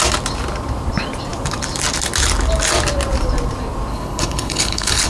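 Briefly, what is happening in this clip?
Trading card packs of 2023 Upper Deck Goodwin Champions being torn open, the wrappers crinkling.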